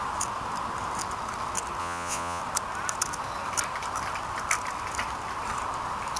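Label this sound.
cricket bat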